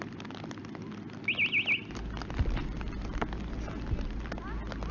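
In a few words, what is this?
whistle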